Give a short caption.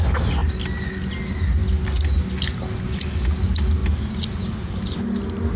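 Domestic chickens clucking, with small birds chirping repeatedly throughout and a few sharp knocks.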